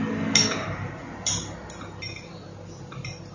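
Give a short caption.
Metal spoon and fork clinking against ceramic bowls while eating: a few sharp clinks.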